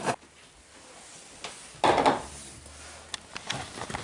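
Handling noise: a short rustling burst about two seconds in, then a few light clicks and knocks.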